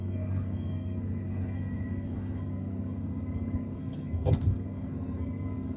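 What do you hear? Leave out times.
Alexander Dennis Enviro400 double-decker bus on a Trident chassis heard from inside the saloon.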